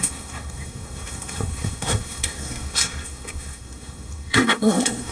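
Plastic model-kit sprues clicking and rattling lightly as they are handled, with a sharper click near the end.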